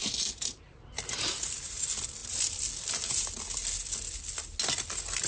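Costume jewellery clinking and jingling as pieces are handled and rummaged through: a short flurry of clicks, a brief pause about half a second in, then near-continuous clatter with a sharper clack about four and a half seconds in.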